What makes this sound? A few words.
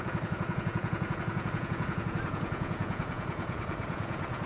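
boat engine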